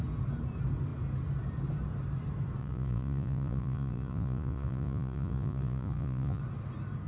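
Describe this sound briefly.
Steady low rumble of a car's engine and road noise, heard from inside the cabin.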